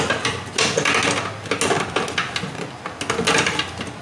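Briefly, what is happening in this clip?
Irregular clicks, scrapes and rustles of hands pushing cable connectors and an IDE ribbon cable into place against the sheet-metal drive bay of a PC case.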